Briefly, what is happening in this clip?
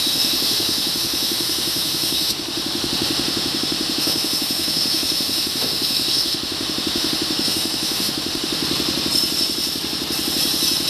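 Vertical band saw running steadily while ripping mahogany planks.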